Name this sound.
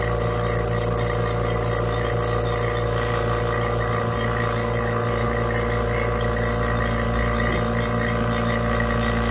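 vacuum pump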